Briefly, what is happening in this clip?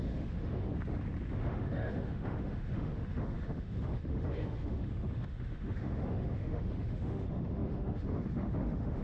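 Heavy wind buffeting the microphone of a mountain bike rolling downhill, over the steady rumble of knobby tyres on loose gravel.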